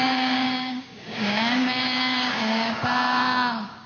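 A voice chanting a Burmese Buddhist verse of loving-kindness and merit-sharing in long, held, drawn-out notes, with a short break about a second in.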